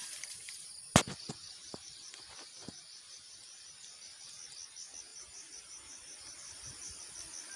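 Insects chirping outdoors in a steady high pulsing trill, about four pulses a second. A single sharp click about a second in is the loudest sound, followed by a few fainter taps.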